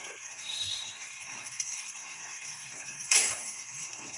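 Thick chickpea curry being ladled from a kadhai into a steel serving bowl with a steel ladle, wet and pouring, with a sharp metal clink of the ladle against the bowl about three seconds in.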